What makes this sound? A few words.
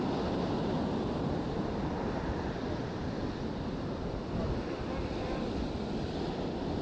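ocean surf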